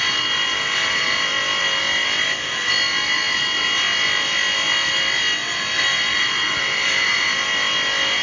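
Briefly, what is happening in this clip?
A ceramic dry-squaring machine's diamond cup wheels grinding the edges of ceramic tiles without cooling water: a loud, steady grinding with high whining tones.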